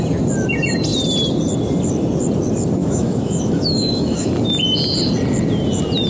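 Countryside ambience: birds calling with short falling whistles, several times, over a high chirp that repeats evenly a few times a second and a steady low background rumble.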